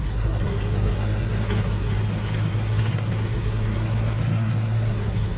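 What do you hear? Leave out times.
Fendt Farmer 410 Vario tractor's four-cylinder diesel engine running steadily at an even speed.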